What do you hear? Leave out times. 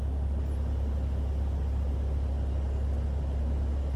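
Cessna 172 Skyhawk's piston engine running at low power while taxiing, heard from inside the cabin as a steady, loud, low drone.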